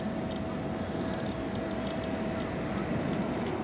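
Turbofan jet noise from an Embraer IU-50 twin-engine business jet in flight: a steady rushing sound with a thin steady whine that stops near the end.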